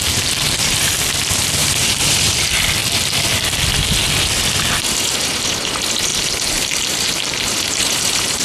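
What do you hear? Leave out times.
Pig intestines sizzling as they fry on a hot stone slab over a fire: a steady hiss with small pops.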